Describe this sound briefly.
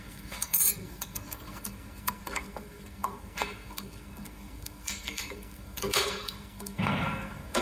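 Scattered small metallic clicks and clinks of hand tools and steel parts being handled on a metal workbench.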